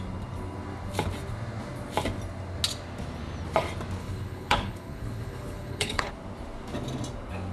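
Chef's knife chopping cooked beef on a wooden cutting board: about seven sharp, irregularly spaced knocks of the blade striking the board.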